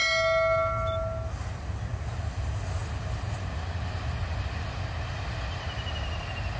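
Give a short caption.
A few sharp metallic clicks.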